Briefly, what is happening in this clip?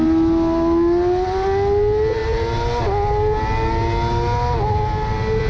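Sport bike engine at high revs on a race track, its pitch rising and falling through the corners.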